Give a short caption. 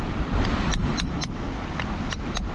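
Wind rumbling on the microphone.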